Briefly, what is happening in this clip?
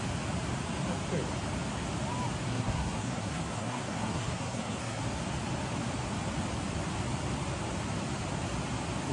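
Steady rush of water from a small waterfall and a mountain stream cascading over rocks.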